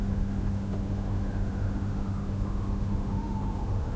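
A faint siren wailing, its pitch slowly falling and then starting to rise again near the end, over a steady low mechanical hum.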